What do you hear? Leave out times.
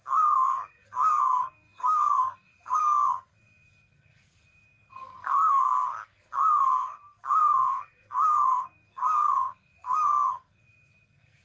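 Zebra dove (perkutut) singing.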